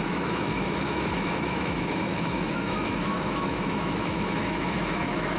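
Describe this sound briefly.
Propane burner of a metal-melting foundry furnace running steadily, heating a crucible of copper and aluminum to melt into aluminum bronze.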